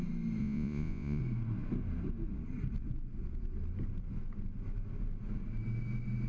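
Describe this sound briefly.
Toyota Land Cruiser FJ40 engine working under load while rock crawling.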